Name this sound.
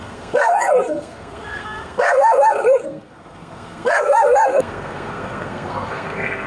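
dog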